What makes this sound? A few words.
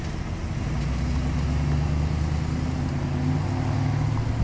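engine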